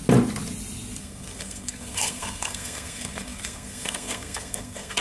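A sharp knock a moment in, then light rustling and small clicks as the plastic frame and wiring of an opened quadcopter are handled and turned over.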